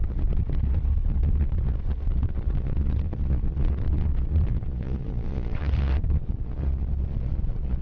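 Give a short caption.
Polaris RZR side-by-side engine running at a steady cruising speed, heard from its cab.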